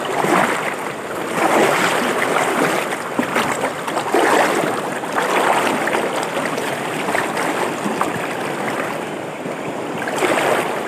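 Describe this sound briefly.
Fast-flowing rocky river rushing and splashing over stones, a steady wash of water that swells and eases.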